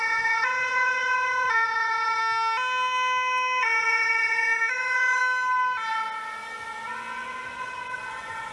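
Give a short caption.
Emergency vehicle's two-tone siren, alternating steadily between a high and a low note, with road traffic underneath.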